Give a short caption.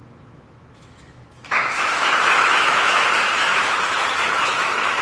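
A quiet room.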